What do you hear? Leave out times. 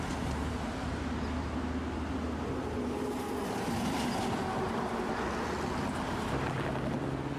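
Road traffic: motor vehicle engines running and tyres hissing as vehicles pass close by, one after another.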